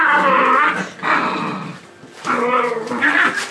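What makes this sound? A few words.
puppy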